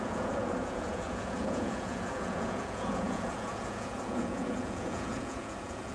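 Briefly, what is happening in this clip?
The six-cylinder engine of a 1907 Rolls-Royce Silver Ghost running as the car drives slowly across grass, with crowd voices around it.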